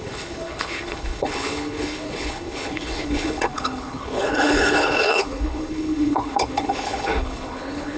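A steel knife blade scraping and tapping on a floured marble slab as rolled samosa dough is cut, with a rough scrape about halfway through and a few sharp taps.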